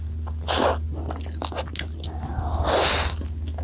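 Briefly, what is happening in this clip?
A person biting into and chewing soft cream-filled bread.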